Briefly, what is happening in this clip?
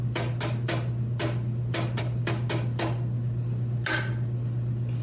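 Wooden drumsticks tapping out a snare drum part: sharp, dry strokes in an uneven rhythm.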